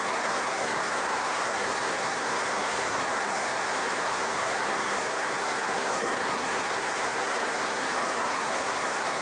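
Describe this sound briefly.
Steady rush of moving water in a koi holding tank, from water splashing or bubbling in from the tank's pump and aeration, with a faint low hum underneath.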